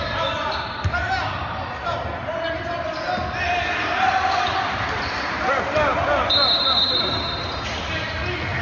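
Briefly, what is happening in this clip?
Basketball game sounds in an echoing gym: a ball bouncing on the hardwood floor, sneakers squeaking, and indistinct shouts and chatter from players and spectators.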